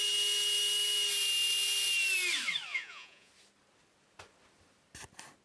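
Vasa 55 electric ducted fan driven by a Tenshock 1030/16 brushless motor, running at full speed with a steady high-pitched whine over a hiss, then winding down about two and a half seconds in, its pitch falling away quickly to a stop. A few faint clicks follow.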